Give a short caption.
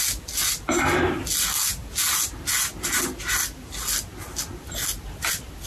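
Aluminium safety razor scraping through whiskers in a series of faint, short strokes.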